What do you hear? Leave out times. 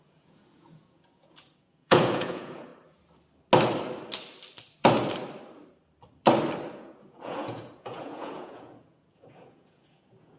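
NLBFOU 18-inch flooring and siding cutter being handled and worked.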